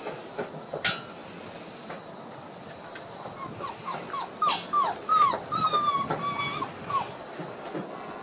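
A sharp click about a second in, then a one-month-old Border Collie puppy whimpering: a quick run of short, falling whines followed by one longer held whine.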